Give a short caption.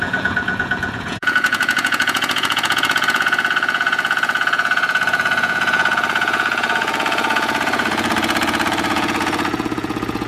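Kubota ZT155 single-cylinder diesel engines of two-wheel walking tractors running steadily with a chugging knock.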